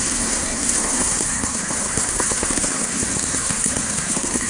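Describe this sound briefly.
Off-road motorcycle engine running as the bike rides over a rocky trail, under a rushing noise.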